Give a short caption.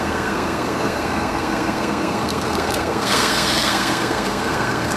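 A steady background hiss.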